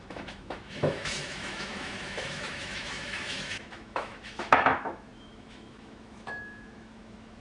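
Kitchen sounds: a few light knocks of dishes, then a tap running steadily for about two and a half seconds, then a louder clatter of bowls or containers being handled and set down, and a short single beep a little later.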